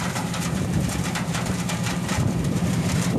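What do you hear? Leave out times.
Shaktiman side-discharge flail mower on a compact tractor, its rotor shredding pruned vine branches and leaves: a steady engine and rotor hum under a constant dense crackle and clatter of material being smashed by the flails.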